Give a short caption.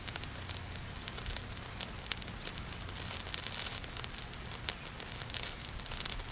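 Burning plastic Stretch Armstrong toy head crackling and popping.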